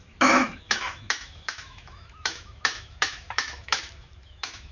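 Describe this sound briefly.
Round wooden mallet tapping a steel chisel into teak wood.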